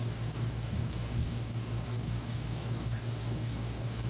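Room tone: a steady low hum with faint, evenly spaced high ticking.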